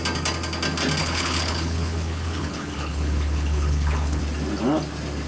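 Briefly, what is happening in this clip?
Water rushing through the hydronic heating pipes as the loop is filled and purged, over a steady low hum.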